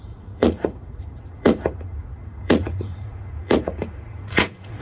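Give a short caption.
Antler billet striking the edge of a hornstone biface in direct-percussion flintknapping.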